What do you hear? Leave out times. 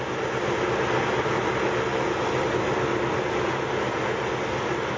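Claas Lexion 670 combine harvester running steadily, its engine and threshing machinery giving a dense hum with steady tones, while its unloading auger empties barley into a trailer.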